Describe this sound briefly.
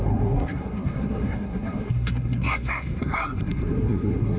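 Steady low road rumble of tyres and engine heard inside a moving car's cabin.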